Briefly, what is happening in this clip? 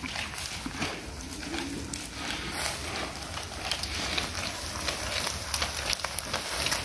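Meat kebabs sizzling on skewers over a charcoal grill, with frequent small crackles from the coals and a low rumble underneath.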